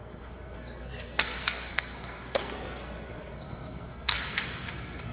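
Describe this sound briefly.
Jai-alai pelota cracking against the fronton's walls and floor in a rally: about seven sharp impacts in uneven pairs.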